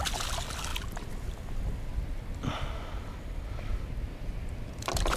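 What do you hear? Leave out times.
A hooked redfish thrashing and splashing at the surface right beside a kayak.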